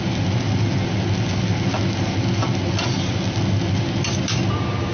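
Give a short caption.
Hot teppanyaki griddle sizzling steadily over a low hum, with steel spatulas clicking and scraping on the steel plate as coarse salt is cleared off a kelp bed.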